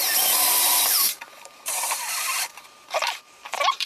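Makita brushless cordless drill spinning a twist bit into the wall, its motor whine gliding in pitch, for about a second and a half. A shorter, quieter run follows a second later, then a few short clicks near the end.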